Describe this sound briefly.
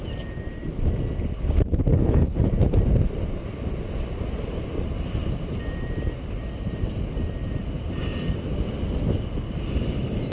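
Wind buffeting the microphone of a harness-mounted camera during a paraglider flight.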